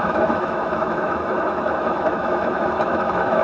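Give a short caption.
7¼-inch gauge live steam model of a German Class 23 locomotive running along the track: a steady, fast mechanical rattle and hum of its wheels and running gear on the rails.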